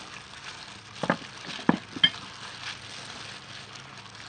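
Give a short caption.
Wet squelching and sloshing as a gloved hand squeezes and kneads a runny banana-and-coconut-milk mixture in a stainless-steel bowl.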